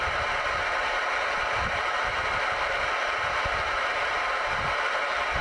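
Steady hiss of static from a Galaxy DX-94HP ten-meter radio's speaker with no station coming in, the S-meter resting near zero.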